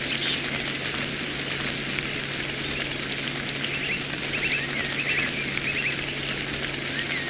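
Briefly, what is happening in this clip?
Birds chirping in short, scattered calls over a steady hiss, with a low steady hum underneath.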